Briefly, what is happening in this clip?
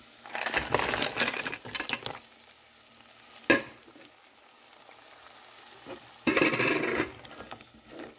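Clams in their shells go into a saucepan of garlic and lemon zest frying in butter and olive oil.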